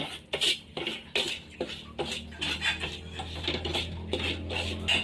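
Metal spoon scraping and clinking against an aluminium wok as thick chili sambal is stirred to cool it off the heat, in repeated strokes about two to three a second.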